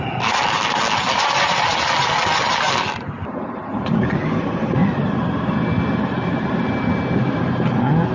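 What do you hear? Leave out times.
Hand tools at work on a car engine.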